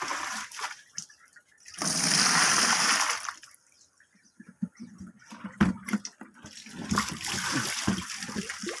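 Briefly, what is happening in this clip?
Water splashing and pouring in irregular bursts.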